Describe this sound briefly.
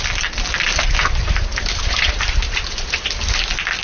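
Outdoor shower running, its water spattering and splashing onto a person and the tiled stall floor during a cold-water rinse.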